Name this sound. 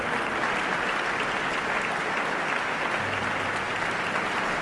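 applause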